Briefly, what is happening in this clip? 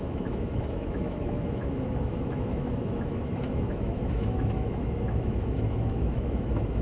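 Scania Omnilink city bus driving, heard from the driver's cab.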